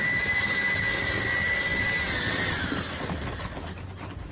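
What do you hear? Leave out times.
Electric drill with a paddle mixer stirring a mix in a bucket.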